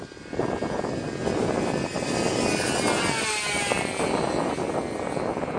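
Radio-controlled model airplane's motor and propeller whining as it flies low past, the pitch dropping as it goes by about three seconds in.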